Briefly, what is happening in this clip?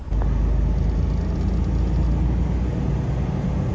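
Semi truck's diesel engine running, heard from inside the cab as a steady low hum.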